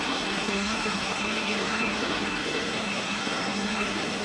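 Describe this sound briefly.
Upright vacuum cleaner running steadily as it is pushed over carpet: a constant motor drone with a high whine held on one pitch.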